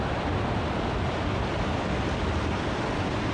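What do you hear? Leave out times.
Floodwater rushing in one steady, loud, even rush of water with no breaks.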